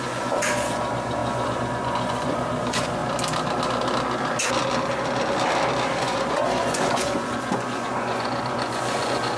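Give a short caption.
Motorised noodle dough-sheeting machine with steel rollers running with a steady hum, broken by several sharp knocks and clatters as the floured dough sheets are handled.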